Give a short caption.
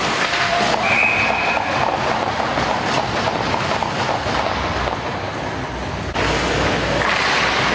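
Ice hockey rink ambience on a camcorder microphone, a steady noisy wash of crowd and skating.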